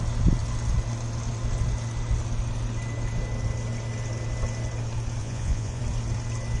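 Remote-controlled Fish Hunter drone fishing boat's electric motors running as it is driven about on the water, a steady low hum with a rumble beneath it.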